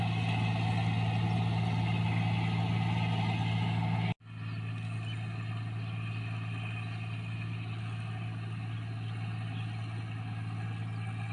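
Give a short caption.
New Holland 1545 combine harvester's diesel engine running steadily under load while harvesting rice, a loud, even low drone with the threshing machinery's noise on top.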